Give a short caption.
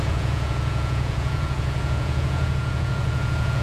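Cummins ISL9 diesel engine and drivetrain of a New Flyer Xcelsior XD40 transit bus, heard from the rear of the passenger cabin while the bus is under way: a steady low drone with a faint high whine that comes and goes.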